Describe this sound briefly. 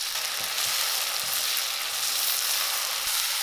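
Cooked masala beef frying in hot oil in a cast-iron kadai.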